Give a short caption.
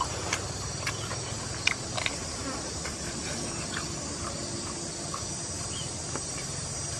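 Steady high-pitched insect chorus, with scattered sharp clicks and smacks from someone biting, tearing and chewing grilled crocodile meat off a bamboo skewer.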